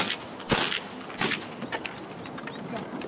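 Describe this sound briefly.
Air rifle shots on a shooting range: a few loud reports with long low tails, and many shorter, fainter sharp cracks between them.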